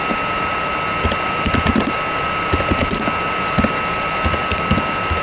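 Typing on a computer keyboard: irregular runs of quick key clicks with short pauses between words. A steady faint tone hums underneath.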